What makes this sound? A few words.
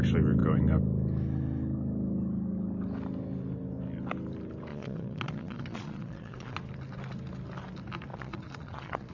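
engine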